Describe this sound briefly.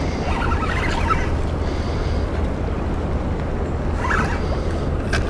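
A hooked carp being played on a spinning rod.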